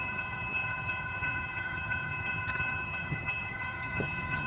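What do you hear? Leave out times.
Steady ringing of a grade-crossing warning bell over the low rumble of an approaching Canadian Pacific freight train.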